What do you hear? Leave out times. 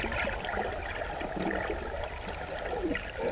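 Muffled sloshing and gurgling of shallow sea water heard from a camera held just under the surface, rising and falling with the swell.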